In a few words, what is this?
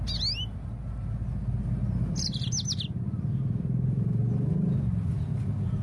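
canary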